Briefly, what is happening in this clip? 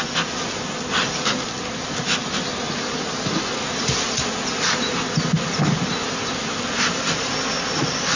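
Honeybees of a newly hived shook swarm buzzing at the hive, a steady hum with passing swells. Scattered clicks and knocks sound over it.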